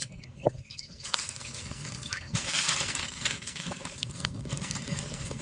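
Small fire of dry fibre tinder, dry leaves and wood scraps catching in a ground pit, crackling and hissing as the flames take hold. It grows louder from about a second in. A single sharp click comes just before.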